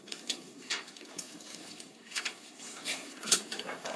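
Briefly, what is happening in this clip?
Students writing answers on paper: scattered faint clicks and rustles of pens and paper over a steady low hum.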